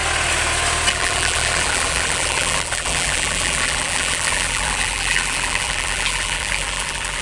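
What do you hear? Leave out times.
Ford 6610S tractor's diesel engine running steadily as it pulls a seven-disc harrow through sandy soil.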